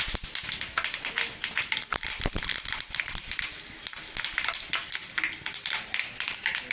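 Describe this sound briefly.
Mustard seeds popping and crackling in hot oil in the cavities of a paniyaram (appe) pan as curry leaves are dropped in: the tempering stage. Irregular quick pops throughout.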